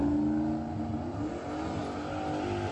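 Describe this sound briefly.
Car engines revving hard during burnouts, in several short cuts with brief breaks between them; the revs climb and hold.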